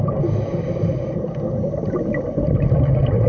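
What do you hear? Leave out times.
Underwater sound of scuba breathing.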